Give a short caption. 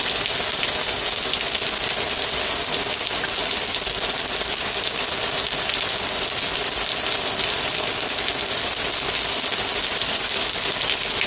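Steady rain falling, an even hiss with many small drop ticks scattered through it.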